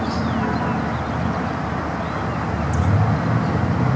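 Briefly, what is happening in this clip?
Eastern chipmunk giving its clucking alarm call.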